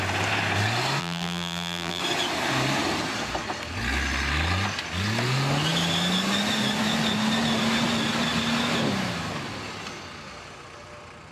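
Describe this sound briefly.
Off-road Nissan Patrol's diesel engine pulling through snow, revs climbing in several rises.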